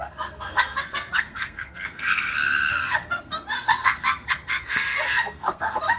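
A person laughing in quick, rapid bursts, with a drawn-out high squeal about two seconds in.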